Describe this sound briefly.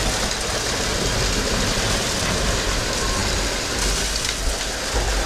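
Concrete boom pump truck running under load with a steady mechanical din while wet concrete is pushed through the hose into a column footer.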